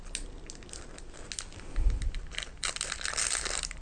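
Clear plastic bag crinkling as it is handled, with a thick run of crackles in the last second and a soft low thump about two seconds in.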